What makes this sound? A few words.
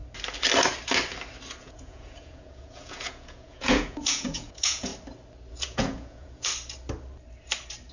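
knife chopping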